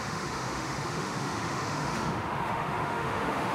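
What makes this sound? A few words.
rushing noise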